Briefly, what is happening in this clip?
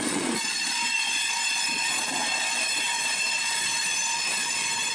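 Railroad cars rolling past, their steel wheels squealing against the rails.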